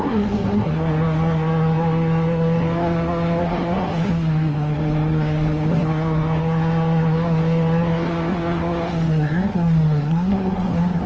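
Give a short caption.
Opel Calibra Turbo hillclimb car's turbocharged engine heard from inside the cockpit, running hard at high, fairly steady revs at racing speed.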